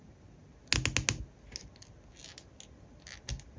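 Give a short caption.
A few sharp clicks and taps of hard objects.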